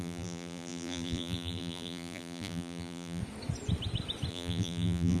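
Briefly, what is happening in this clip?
Wind buffeting the microphone in uneven gusts.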